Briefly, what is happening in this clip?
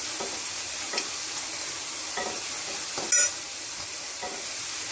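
Plantain slices frying in shallow oil in a non-stick frying pan, a steady sizzle. A few sharp clicks stand out over it.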